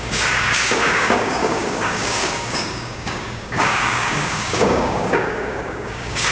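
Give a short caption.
Thermoforming machine running through its cycle.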